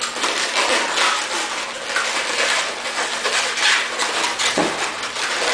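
Latex modelling balloon squeaking and rubbing under the hands as it is twisted and handled, in a steady run of short squeaks.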